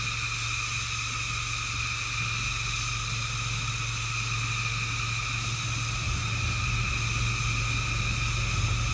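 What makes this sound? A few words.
SUV engine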